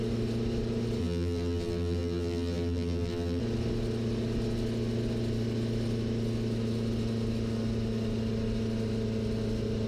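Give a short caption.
1971 American LaFrance Aero Chief fire truck's engine running steadily under way, heard from the cab.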